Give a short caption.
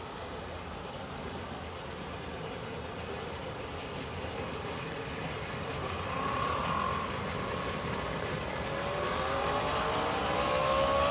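Pool bench spa jets running, water churning and bubbling over a steady pump hum.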